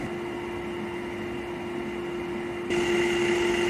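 Old air-conditioner condensing fan running in a steel-barrel shroud: a steady rush of air with an even motor hum and whine. It gets suddenly louder about two and a half seconds in.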